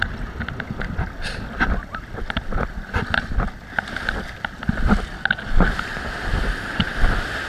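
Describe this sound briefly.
Small waves washing and sloshing around a kayak in shallow surf, heard from a camera at the waterline.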